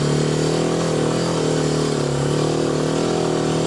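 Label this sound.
ATV engine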